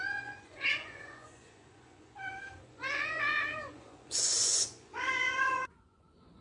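Domestic cats meowing for their breakfast: about five meows, some short and some drawn out, with a short burst of high hissing noise about four and a half seconds in.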